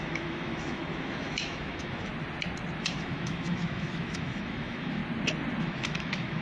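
Smouldering twig-and-tinder fire giving off sparse, sharp crackles and pops, about six in all, over a steady low background rush.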